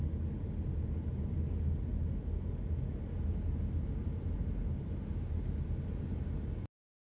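A car driving along a paved road, heard from inside the cabin: a steady low rumble of engine and tyres. It cuts off abruptly about six and a half seconds in.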